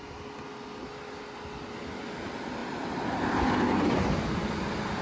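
A car passing on the highway: its road noise swells to a peak about three and a half seconds in, then slowly fades.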